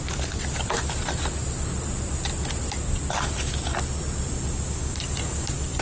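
Scattered light metallic clicks as 8mm Lebel cartridges are pushed one by one into the swung-out cylinder of a Model 1892 French Ordnance revolver. A steady high insect buzz runs underneath.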